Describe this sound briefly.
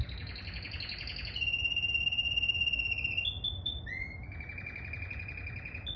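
Male canary singing a phrase of rolling trills and held whistled notes.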